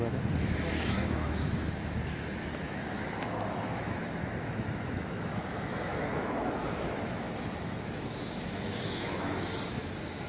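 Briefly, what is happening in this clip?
Steady city traffic noise, a continuous rush of vehicles.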